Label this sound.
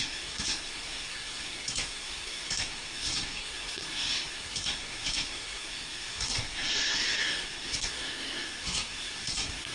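computer mouse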